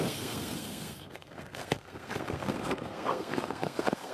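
A breath blown into the mouth of a Nemo Vortex nylon inflation sack makes a loud rushing hiss for about a second. Then the sack crinkles and rustles as it is rolled and squeezed to push the air into a Nemo Tensor sleeping pad.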